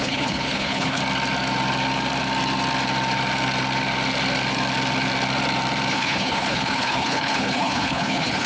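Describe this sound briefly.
Kubota NeoStar 21 hp compact tractor's three-cylinder diesel engine running steadily while it drives a rotavator tilling soil between cane rows.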